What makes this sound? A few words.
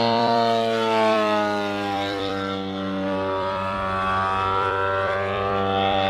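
RC plane engine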